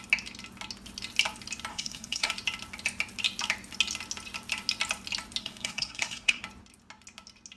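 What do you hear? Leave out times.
Wet, crackling squelches of oiled hands pressing and rolling minced chicken breast around a boiled egg.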